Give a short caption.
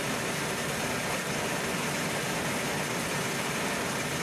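6LN-120 rice huller-mill running under load: a loud, steady mechanical rushing noise.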